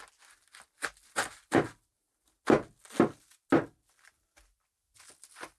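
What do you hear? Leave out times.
A sharp high-carbon steel ulu knife made from a horseshoe cutting through a head of cabbage, with crisp crunches and snaps as it slices into the head.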